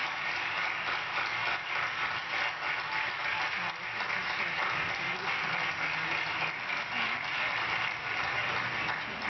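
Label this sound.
crowd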